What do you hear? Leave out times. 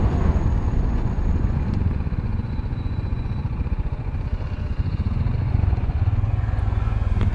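Riding noise of a BMW G310GS, its single-cylinder engine and wind rushing past.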